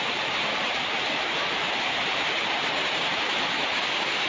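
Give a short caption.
Steady rain falling, an even hiss that holds without letup.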